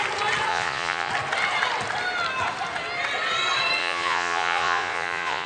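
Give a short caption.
Basketball arena sound during live play: a basketball being dribbled on the hardwood court, sneakers squeaking, and crowd and player voices calling out in the background.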